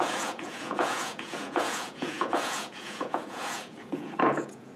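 Sandpaper on a hand sanding block rasping on wood in quick back-and-forth strokes along a miter sanding jig, truing a 45-degree miter on a small wooden piece. The strokes stop about four seconds in and are followed by a single knock.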